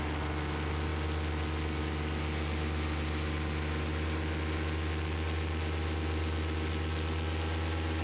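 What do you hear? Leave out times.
Paramotor engine and propeller running at steady power in flight, its pitch holding even with no rise or fall.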